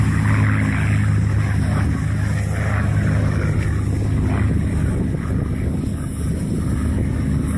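Supermarine Spitfire's piston engine giving a steady drone as the fighter flies by at a distance.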